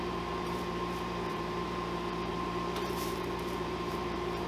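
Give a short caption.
An electric machine motor runs with a steady hum.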